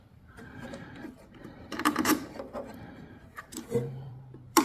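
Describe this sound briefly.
Nut driver and fingers working the nuts on a generator's stud terminal block, moving the winding leads: scattered sharp metal clicks and taps.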